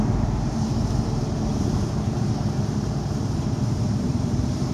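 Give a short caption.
Dodge Charger Daytona's HEMI V8 exhaust.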